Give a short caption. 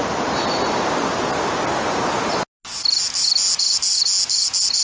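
Insects chirping in a pine wood.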